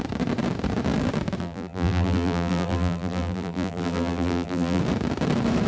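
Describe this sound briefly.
Dense barrage of firework shells bursting, the rapid reports running together into a continuous heavy rumble.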